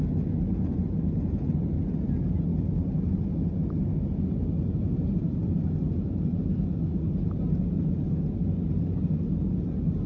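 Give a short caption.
Steady low cabin noise of an Airbus A320neo in flight, heard at a window seat over the wing: engine and airflow rumble at an even level.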